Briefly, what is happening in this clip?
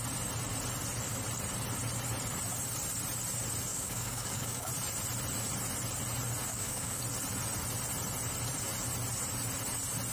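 Garlic and ginger sizzling in hot oil in a nonstick frying pan as they are stirred with a wooden spatula.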